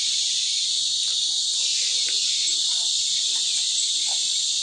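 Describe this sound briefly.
Steady, high-pitched chorus of forest insects, with a thin continuous whine on top.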